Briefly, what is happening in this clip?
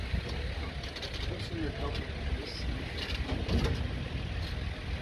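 Outdoor city ambience.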